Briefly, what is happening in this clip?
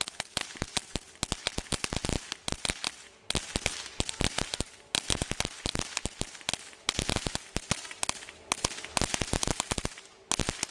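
A long string of firecrackers going off in rapid, irregular pops, with a few brief lulls.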